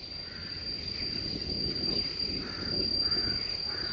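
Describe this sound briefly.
CFR 060-EA electric locomotive and its freight train rolling slowly into the station to stop, the rumble of wheels on rail growing louder as it nears.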